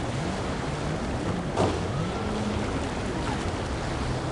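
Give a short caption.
Motorboat engines droning as the boats power through rough inlet waves, the pitch wavering as the hulls ride the swells, over the rush of surf, spray and wind on the microphone.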